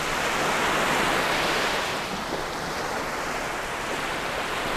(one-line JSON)
{"title": "Colleville-Montgomery, France - Colleville 's beach", "date": "2016-05-01 16:49:00", "description": "Little waves in front on the sea, calm weather, Colleville-Montgomery, Normandie, France with Zoom H6", "latitude": "49.29", "longitude": "-0.29", "timezone": "Europe/Paris"}